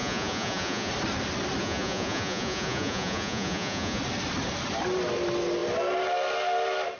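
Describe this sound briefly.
A steady noisy rumble and hiss.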